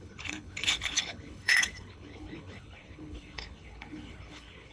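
Miniature metal toy wok clinking as it is handled and set down among the toy kitchen pieces: a quick run of light clinks, then one sharp, loud clink a little under two seconds in, and a few faint ticks after.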